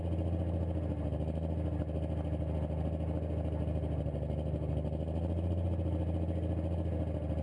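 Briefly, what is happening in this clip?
Pulling tractor's engine running loud and steady, heard up close from the driver's seat, with smoke pouring from its exhaust stack.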